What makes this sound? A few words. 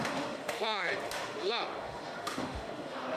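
badminton players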